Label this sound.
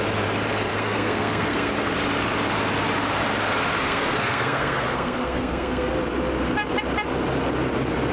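tractor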